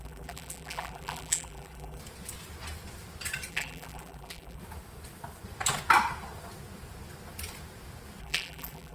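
Scattered clicks, snaps and light scrapes of gloved hands breaking and prying support material off a 3D-printed plastic skull, the loudest snap a little past halfway.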